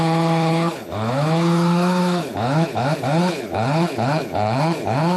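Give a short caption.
Stihl two-stroke chainsaw bucking ash logs, running at full throttle with its pitch sagging as the chain loads in the cut.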